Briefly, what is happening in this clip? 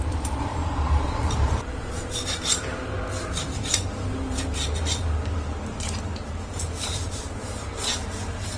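Chef's knife scoring deep cuts into a whole raw chicken, the blade slicing through the flesh and scraping on a wooden cutting board, with scattered short clicks.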